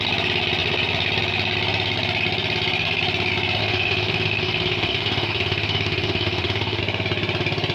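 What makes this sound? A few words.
power tiller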